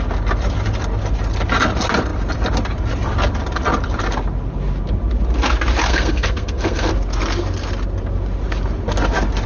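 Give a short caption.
Phone being handled and brushed by hand and clothing inside a vehicle cab, giving scattered soft knocks and rustles over a steady low hum.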